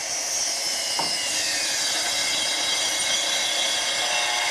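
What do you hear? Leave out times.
Electric miter saw cutting wooden posts.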